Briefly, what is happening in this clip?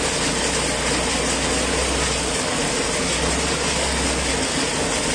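Wheel loader's diesel engine running steadily under load as it drives with a bucket of crushed stone and raises the bucket.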